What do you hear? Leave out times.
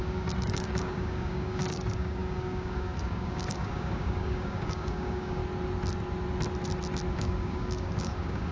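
JR West 117 series electric train running, heard from inside the passenger car: a steady rumble of wheels on rail with a level humming tone, and frequent light ticks and rattles.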